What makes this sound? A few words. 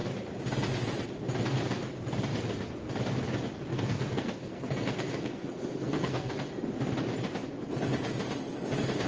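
train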